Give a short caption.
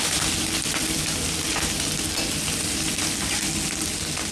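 Bacon strips sizzling on a hot flat-top griddle: a steady hiss with many small crackles and pops, and now and then a metal spatula scraping the plate as the strips are turned. A steady low hum runs underneath.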